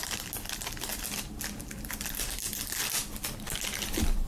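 Small clear plastic bag crinkling and crackling as it is handled and a metal pin is taken out of it: many short, irregular crackles.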